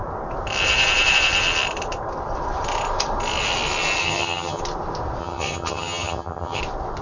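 Spinning reel being cranked while fighting a hooked fish, its mechanism ticking and ratcheting, with two longer ratcheting runs about a second and a half and three seconds in.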